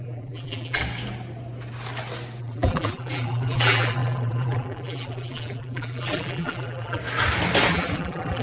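Plastic trash bag rustling and metal fireplace fittings scraping and clinking as they are handled at the fireplace opening, in scattered short bursts over a steady low hum. The sharpest knocks come about two and a half seconds in and just before the end.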